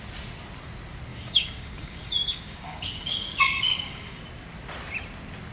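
Bird chirps: two quick high calls that sweep down in pitch in the first half, then a short burst of pitched calls, over a steady low rumble.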